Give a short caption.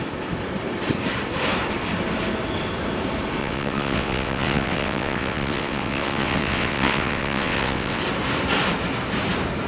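Container freight train's flat wagons rolling past, a steady rumble with wheels clacking over rail joints.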